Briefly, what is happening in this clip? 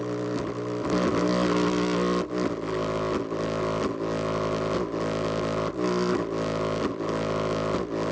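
Bass test track played very loud through a JBL Charge Bluetooth speaker with its passive radiator pumping, the sound heavily driven and buzzing.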